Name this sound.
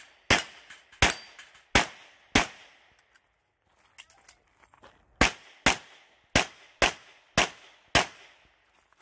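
pistol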